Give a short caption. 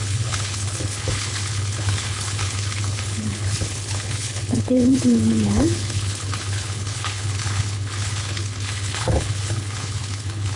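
Boiled papaya leaves with chili, shallot and garlic sizzling in a frying pan as they are stir-fried, with the spatula knocking and scraping the pan now and then. A steady low hum runs underneath.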